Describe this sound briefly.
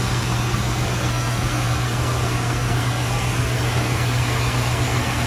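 A steady low hum with an even hiss behind it, unchanging throughout.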